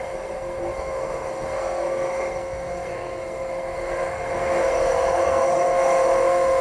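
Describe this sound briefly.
Tarot 450 electric RC helicopter in flight: a steady high-pitched whine from its motor and spinning rotors.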